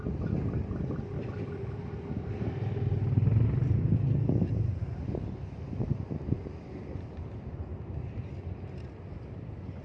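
Low, steady outdoor rumble, swelling about three to five seconds in, with a few short, sharp knocks scattered through the second half.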